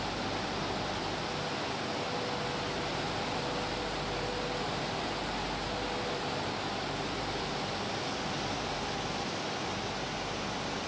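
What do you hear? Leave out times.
Wheat roller flour mill plant running: a loud, steady rush of machinery noise from the roller mills and their motors.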